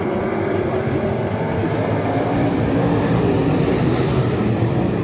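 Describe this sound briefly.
A field of IMCA Stock Cars' V8 engines racing around a dirt oval, many engines overlapping with pitch rising and falling as they throttle through the turns.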